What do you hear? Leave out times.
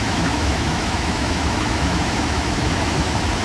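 Small woodland waterfall spilling over a rock ledge into a shallow pool: a steady, unchanging rush of falling and running water.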